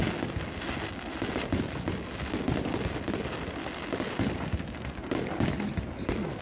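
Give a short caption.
Aerial fireworks display.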